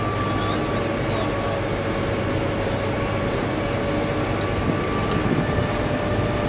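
Distant DR class 44 three-cylinder freight steam locomotive 44 1486-8 starting off on a staged run-past, heard as a steady low rumble with a thin steady whine over it. A few louder low thumps come near the end.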